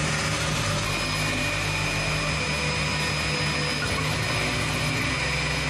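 TwoTrees SK1 CoreXY 3D printer at work on a print: a steady whir of its cooling fans and motors, with a few faint steady high tones over it.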